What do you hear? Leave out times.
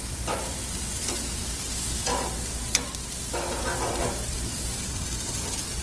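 Lamb and vegetables sizzling as they sear on a hot barbecue grill, a steady frying hiss with a few sharp clicks.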